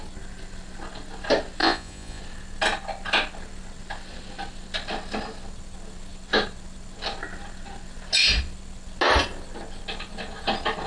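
Hand tools and metal parts clicking and knocking as they are worked by hand on top of a metal lathe's headstock. There are scattered light clicks, then two louder clunks about a second apart near the end.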